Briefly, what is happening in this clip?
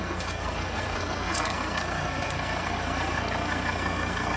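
Volvo XC90 2.4 D5's five-cylinder turbodiesel idling steadily, heard from outside the car.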